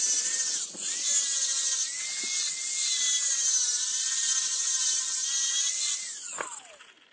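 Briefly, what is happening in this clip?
Electric angle grinder with a fine-grit sanding disc running against a steel hammer head: a high hiss over a steady motor whine.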